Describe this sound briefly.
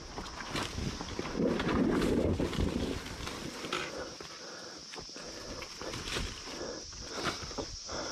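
Off-road dirt bike engine at low, uneven revs as it crawls over rock, with frequent knocks and clatter from the bike.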